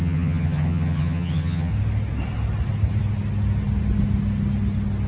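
Low, steady rumble of a motor vehicle engine running somewhere close by, its hum growing a little stronger in the second half and easing off near the end.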